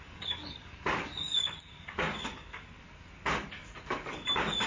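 A run of sharp knocks about once a second, with faint short high chirps in between.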